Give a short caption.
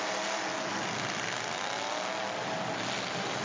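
Demolition derby cars' engines running and revving together, several engine notes rising and falling over one another in a steady, loud din.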